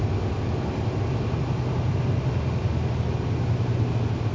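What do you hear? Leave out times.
Steady low rumble of a 2011 NABI 40-foot transit bus under way, its Cummins ISL9 inline-six diesel running through a ZF Ecolife automatic transmission, heard from inside the cabin.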